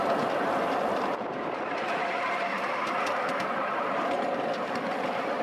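Ride-on miniature railway train running along its track, with a steady rumble of wheels on rail and faint scattered clicks. The sound shifts briefly about one and a half seconds in.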